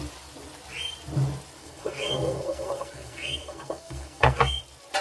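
Potato and cauliflower curry simmering in an open pan after a little water has been added, bubbling unevenly. A short high squeak repeats about once every second, and there are two sharp knocks about four and a half seconds in.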